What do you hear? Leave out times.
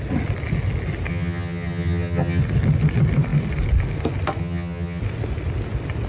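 Chicken pieces frying in a skillet on a wood stove: a steady sizzle with a few sharp pops now and then.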